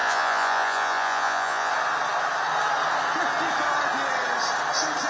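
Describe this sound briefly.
A large crowd of football fans cheering and shouting in celebration of a win.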